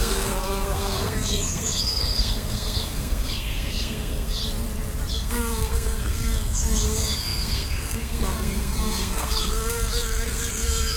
allotment, Beermannstr., Treptow, Berlin - bees at little pond
bees picking up drops of water at the little pond, train passing nearby
(SD702 DPA4060)
Berlin, Deutschland, European Union